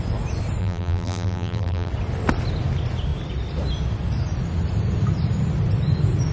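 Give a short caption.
Outdoor ambience: faint birdsong over a low rumble of wind on the microphone.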